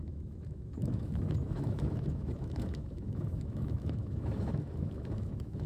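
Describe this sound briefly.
Car driving on a rough dirt and gravel forest track, heard from inside the cabin: a steady low road and engine rumble with stones crackling and knocking under the tyres.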